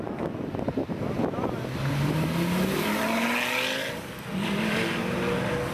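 Lamborghini Gallardo's V10 engine accelerating hard away, its pitch climbing, dropping briefly for an upshift about four and a half seconds in, then climbing again.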